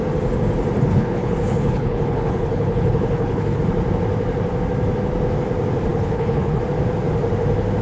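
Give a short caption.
Road and tyre noise inside a Tesla electric car's cabin cruising at about 55 mph: a steady rush with a steady hum running through it.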